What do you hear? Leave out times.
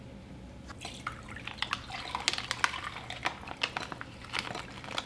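Tofu-noodle packing water poured from the pack through a metal mesh strainer into a glass bowl.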